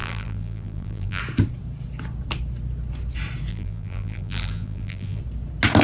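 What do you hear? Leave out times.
Scattered light clicks, taps and knocks of makeup compacts and tools being handled and set down.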